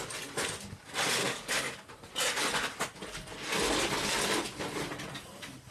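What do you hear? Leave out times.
Blankets rustling and rubbing close to the phone's microphone as the bedding is handled, in several bursts.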